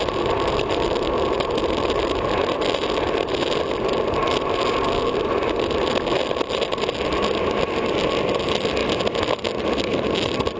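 Longboard urethane wheels rolling fast on asphalt: a steady, loud wheel roar with deck vibration, heard close up from a camera mounted on the deck, with wind on the microphone.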